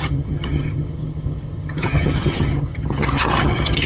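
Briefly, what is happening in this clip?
Glossy catalogue pages being turned and handled.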